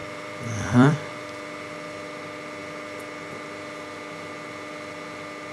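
Steady electrical hum made of several fixed tones, with a short vocal sound from a man about half a second in.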